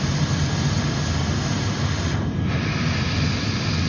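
Hot air rework station blowing on a circuit board to desolder corroded components: a steady hiss of air over a low fan hum, thinning briefly about two and a half seconds in.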